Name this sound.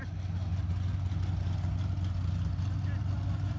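car engine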